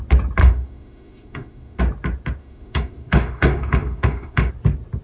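Light, quick taps of a small acrylic paint bottle's tip dabbing dots onto a canvas, about three to four a second, with a pause of about a second near the start.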